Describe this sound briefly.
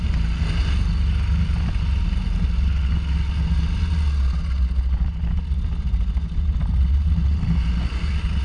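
Suzuki DR800 Big's large single-cylinder four-stroke engine running steadily as the motorcycle rides a dirt track, heard from an onboard camera as a continuous low rumble.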